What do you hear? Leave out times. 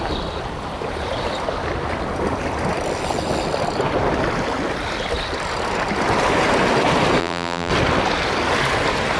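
Sea water washing and wind buffeting the microphone: a steady noisy wash that swells louder a couple of times.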